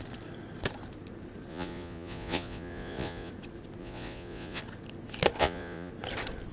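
2015 Bowman Chrome baseball cards flipped through by hand: faint scattered clicks of card edge against card, with two louder snaps close together near the end.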